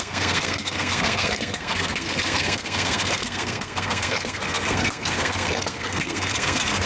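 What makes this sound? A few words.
hit-and-miss engine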